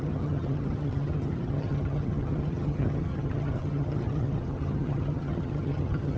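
Long metro escalator running, a steady low rumble of its machinery and moving steps echoing in the inclined tunnel.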